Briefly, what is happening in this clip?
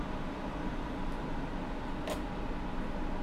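Hot-air rework gun blowing steadily with a hiss and a faint hum while a chip is soldered onto a phone logic board.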